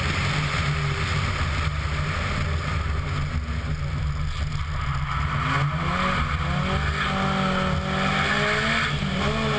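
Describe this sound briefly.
Vauxhall race car's engine at speed, heard from a camera mounted on the outside of the body, its pitch rising and falling over and over as it accelerates and eases off, over a steady rushing noise.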